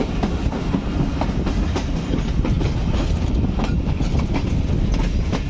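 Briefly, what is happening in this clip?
Subak Raftar Express passenger train running at speed, a steady rumble with the clickety-clack of wheels over rail joints throughout.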